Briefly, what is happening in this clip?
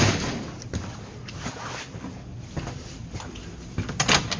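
Handling rustles and a few knocks and thumps from someone moving through a house with the camera.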